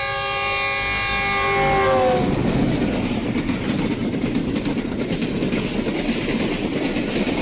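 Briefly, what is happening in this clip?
Pakistan Railways GE U20 diesel-electric locomotive hauling the Tezgam Express through at full speed, sounding one long multi-note horn blast.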